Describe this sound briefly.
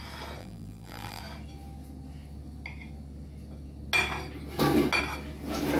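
Metal fork and knife clinking and scraping against a ceramic dinner plate as food is cut and picked up, in scattered strokes.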